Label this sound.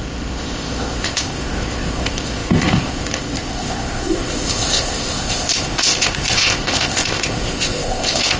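plastic film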